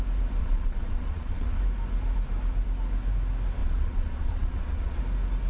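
Holden Commodore SS's 6.2-litre LS3 V8 idling, a steady low rumble heard inside the closed cabin.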